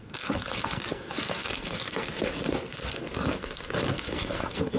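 Clear plastic bag crinkling and rustling as a hand rummages in it, starting about half a second in and going on as a dense crackle of many small crackles.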